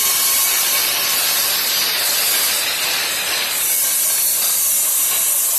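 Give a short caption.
Handheld circular saw running along a guide track, its blade cutting through the track's plastic anti-chip edge in one continuous pass.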